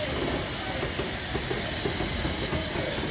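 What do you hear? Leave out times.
LMS Jubilee Class three-cylinder 4-6-0 steam locomotive No. 45690 moving off slowly.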